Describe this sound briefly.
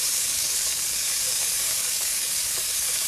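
Diced chicken breast and green bell pepper sizzling in a nonstick frying pan over medium-high heat: a steady frying hiss with scattered faint pops.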